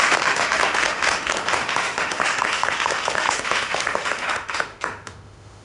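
Audience applauding, the clapping thinning to a few scattered claps and dying out about five seconds in.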